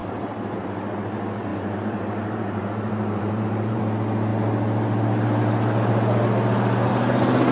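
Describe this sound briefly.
A convoy of heavy army trucks driving past, engines running with a steady low drone and tyre and road noise.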